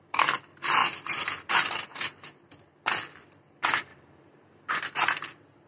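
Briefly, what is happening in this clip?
Hands breaking apart clusters of set caramel-coated popcorn: crisp crackling and rustling as the stuck pieces come apart, with scattered light clicks as single pieces drop onto the plate.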